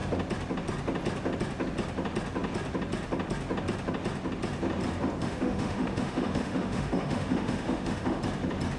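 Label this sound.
steam machinery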